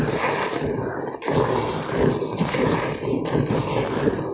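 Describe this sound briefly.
A cow being milked by hand: streams of milk squirting into a metal pail in a quick, rhythmic hissing.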